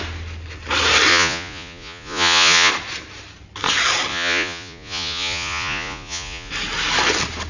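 A sharp knife blade slicing through a sheet of thick paper, a run of rasping cuts with short pauses between them. The strongest strokes come near the start and about a half and two and a half seconds in, with lighter cuts after.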